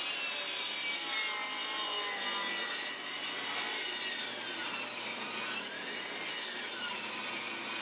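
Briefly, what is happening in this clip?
Porter-Cable table saw running and ripping a rough-sawn board lengthwise, the blade's pitch dipping and recovering as it loads in the cut.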